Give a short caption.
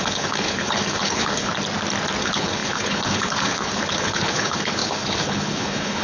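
Cat lapping water from a pet drinking fountain.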